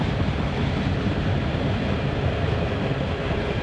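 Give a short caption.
Freight train cars (tank cars, covered hoppers and boxcars) rolling past, a steady rumble of steel wheels on rail.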